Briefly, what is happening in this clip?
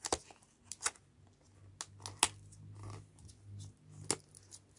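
Packaging being handled: scattered clicks and taps of boxes set down and picked up.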